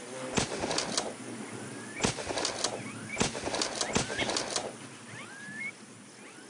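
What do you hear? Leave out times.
Birds chirping with short rising calls.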